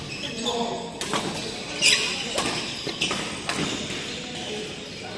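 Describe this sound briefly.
Badminton rackets striking a shuttlecock in a doubles rally.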